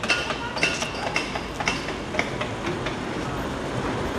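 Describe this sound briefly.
Road traffic passing along a town street.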